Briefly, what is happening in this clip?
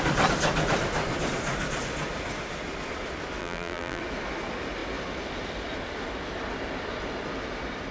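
Victorian Railways K-class 2-8-0 steam locomotive working hard as it approaches and passes.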